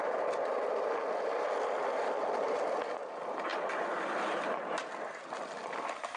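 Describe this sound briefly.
Skateboard wheels rolling over asphalt.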